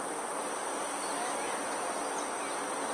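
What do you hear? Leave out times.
Insects calling steadily in a high, even pitch over a broad low background hum.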